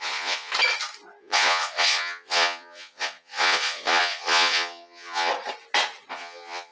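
A knife blade stabbing again and again into an old aluminium cooking pot, about three sharp metallic punctures a second, with the pot ringing briefly after the hits.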